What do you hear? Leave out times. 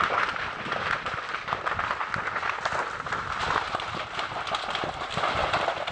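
Dry undergrowth and brush burning in an open fire, a dense, continuous crackling and popping of the flames.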